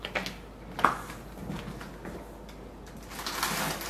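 Light clicks and knocks of kitchen items and ice molds being handled on a counter, the sharpest about a second in, then a short rush of hiss-like noise about three seconds in.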